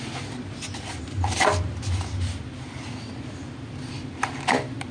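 Two sharp knocks about three seconds apart, from a handmade EVA foam and cardboard prop gun being handled and knocked.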